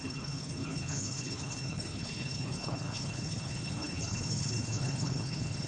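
Outdoor ambience of insects: a steady high drone with high buzzing bursts that come and go every few seconds, over a steady low rumble.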